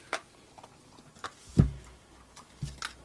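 Hard plastic power-adapter case and its cord being handled: a scatter of small clicks and taps, with a dull thump on the work surface about two seconds in and a softer one a second later.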